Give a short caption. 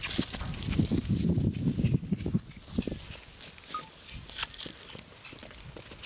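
Young Quarter Horse filly moving through tall grass, her hoofbeats thudding with grass rustling.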